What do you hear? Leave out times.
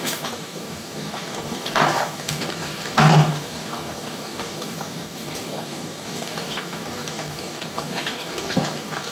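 Wooden spoon stirring curdled milk in an aluminium pot, knocking and scraping against the pot in bursts.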